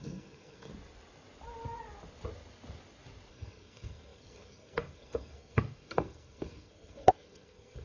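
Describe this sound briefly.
A wooden spatula stirs and spreads raw rice over diced onion and tomato frying in a nonstick pan, against a low sizzle.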